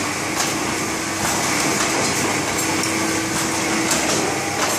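Stahl BL 200 hardcover bookbinding line running: steady, dense machine noise with scattered light clicks and a faint steady hum.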